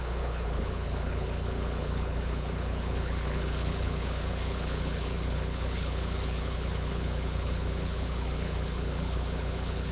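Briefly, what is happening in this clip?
A pressure-washer engine in the work van runs steadily at a constant speed.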